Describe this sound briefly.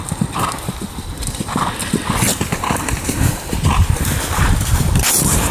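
Horse cantering on a grass cross-country course, its hoofbeats thudding in a steady rhythm.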